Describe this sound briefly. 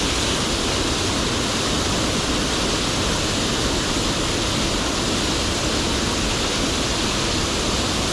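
Water pouring over a low stream weir into the plunge pool, a steady rushing roar.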